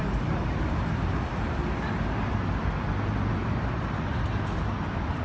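Steady road traffic noise on a busy city street, a continuous low rumble of passing vehicles.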